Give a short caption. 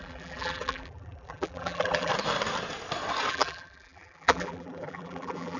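Skateboard wheels rolling and scraping on concrete, loudest just before the trick.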